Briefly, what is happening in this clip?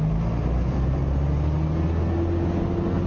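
A motor vehicle engine running close by: a heavy, steady low rumble with a faint hum, which starts abruptly and cuts off just as abruptly.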